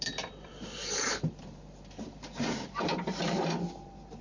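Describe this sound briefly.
Workshop handling noises beside a stopped wood lathe.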